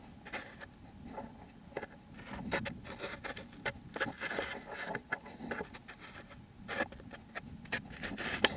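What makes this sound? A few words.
animal scratching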